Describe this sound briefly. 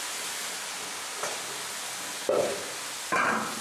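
Freshly added vegetables (eggplant, drumstick and others) frying in a steel wok on a gas stove with a steady sizzle, stirred by hand.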